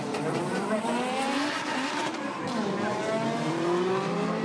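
Two drag-race cars launching from the start line and accelerating hard down the strip. Their engines rise in pitch, drop back at each gear change and rise again.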